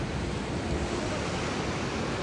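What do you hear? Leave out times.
Sea surf washing and breaking on a rocky shore, a steady rush of water, with wind buffeting the microphone.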